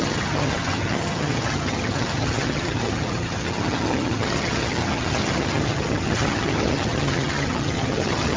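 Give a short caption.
Jet ski engine running at low speed, its pitch shifting a few times, with wind on the microphone.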